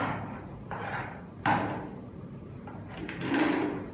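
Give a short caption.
Plastic knocks and rattling from handling an electric skateboard's ESC case and wiring on the wooden deck. There are a few sharp knocks.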